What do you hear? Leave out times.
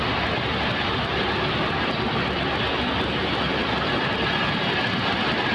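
Steady, loud road traffic noise: a continuous rumble of vehicle engines with a low hum underneath.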